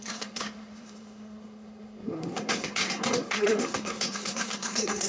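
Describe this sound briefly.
Oracle card deck being shuffled by hand.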